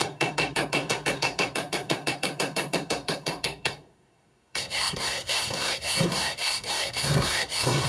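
Rapid light hammer taps on metal, about eight a second with a metallic ring, as small copper rivets are peened over. After a short pause about four and a half seconds in, rhythmic rasping strokes on metal take over, about two a second.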